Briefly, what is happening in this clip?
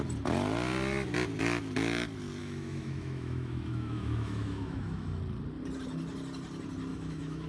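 Quad ATV engine revving and accelerating, its pitch climbing and dropping in two bursts of throttle, with steadier running between.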